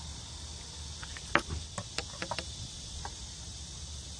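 Metal fishing pliers clicking and ticking against a hook and lure as they work the hook free from a small bass's mouth: a quick cluster of sharp clicks in the middle, the first one loudest, over a steady high background hiss.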